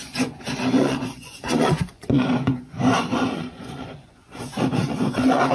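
A cardboard product box rubbed and turned in the hands close to the microphone, in irregular scraping bursts, with one sharp knock a little past two seconds in.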